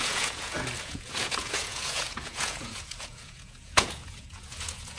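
Dry banana leaves and papery stem sheaths crackling and rustling as they are handled and torn from a banana stem. There is one sharp crack about four seconds in.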